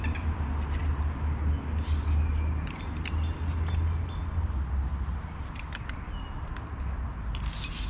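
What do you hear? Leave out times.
Small birds chirping in short, repeated phrases over a steady low rumble.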